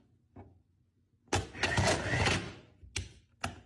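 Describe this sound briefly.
Wooden multi-switch 'useless box': metal toggle switches clicking as they are flipped, and the box's mechanism whirring and clattering as its acrylic arms lift the lid and knock the switches back.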